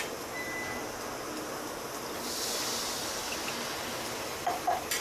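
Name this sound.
pouring water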